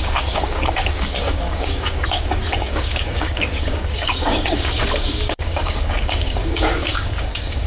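Close-up wet chewing and mouth clicks of a person eating rice with mutton fat curry, along with the squelch of fingers mixing rice and curry on a steel tray. A steady low hum runs underneath.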